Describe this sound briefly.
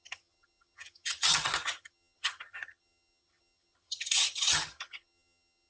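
Velcro on plastic toy fruits and vegetables ripping apart as a plastic toy knife cuts through them.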